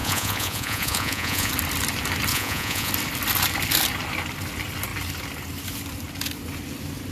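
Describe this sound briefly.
Car driving, heard from inside the cabin: a steady low engine and road rumble with tyre and wind hiss.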